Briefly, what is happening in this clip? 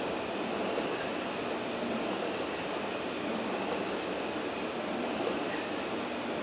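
Steady rushing noise of a large fan running, with no rhythm of strokes and no change in level.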